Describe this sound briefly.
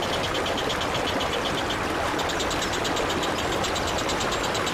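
Crested jay (cililin) giving bursts of rapid repeated high notes over a steady rush of flowing water.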